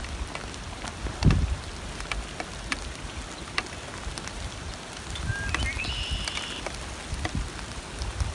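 Light rain falling on a brook's surface, faint and scattered drop ticks over a low rumble. A dull thump comes about one and a half seconds in, and a short rising high-pitched call about five and a half seconds in.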